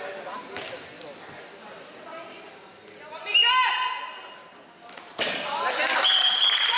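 Voices shouting in a large, echoing sports hall: one loud call about halfway through, then several voices shouting together from about five and a half seconds in.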